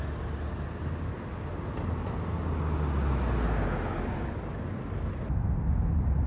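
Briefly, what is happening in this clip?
Street traffic ambience: cars passing.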